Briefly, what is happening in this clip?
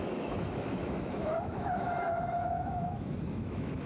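Jet engines of a B-52G Stratofortress running on the ground, a loud, steady noise.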